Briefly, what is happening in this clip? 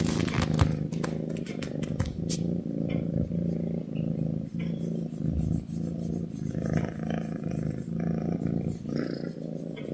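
Domestic cat purring steadily while being stroked, a soft continuous low rumble, with a few brief faint clicks over it.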